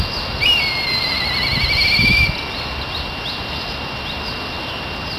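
Black kite calling once: a short high whistle that drops into a long, wavering trill lasting nearly two seconds, over a steady low rumble. The sound cuts off abruptly near the end.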